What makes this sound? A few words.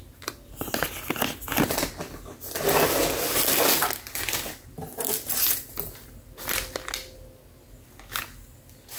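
packaging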